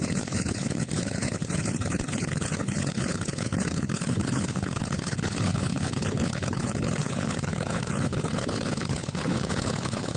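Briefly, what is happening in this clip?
Hawk-Zooka 2.0, a 2000-shot roman candle launcher, firing a dense, continuous stream of shots that blur into a rapid crackling rush.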